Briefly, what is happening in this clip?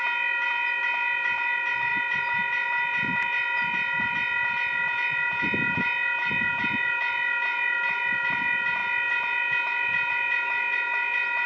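Railway level crossing warning bell starting suddenly and ringing on without a break, a rapidly repeated ring on several steady pitches. It is the warning that a train is approaching the crossing.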